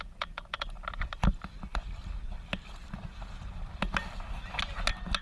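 Irregular sharp splashes of shallow water close to the microphone, several to the second and louder near the end, over a steady low wind rumble on the microphone, with faint voices.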